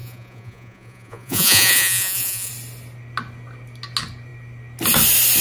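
PwnCNC ATC spindle's pneumatic tool release blowing compressed air in loud hissing blasts as the manual tool change button is worked: two blasts, each about a second and a half long, with a few small clicks between them.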